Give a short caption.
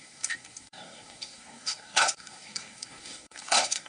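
Hen's eggs being cracked on the rim of a stainless steel bowl: several sharp knocks of shell against metal.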